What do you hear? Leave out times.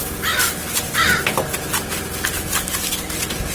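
Pressure washer spraying water onto a car wheel and tyre.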